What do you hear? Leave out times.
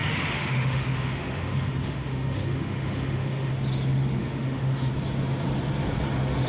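A motor vehicle passing.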